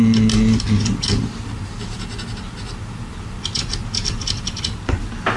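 Small metal clicks and scrapes of a screwdriver tip touching the power-switch pins of a bare motherboard to short them and start it, in a few short clusters. A brief low steady hum sounds in the first second.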